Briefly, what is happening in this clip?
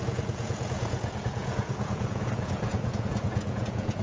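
Vintage tractor engine running steadily, with a rapid, even firing beat.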